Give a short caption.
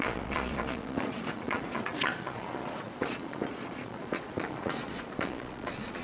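Marker pen writing numbers on a flip-chart pad: a quiet run of short strokes against the paper.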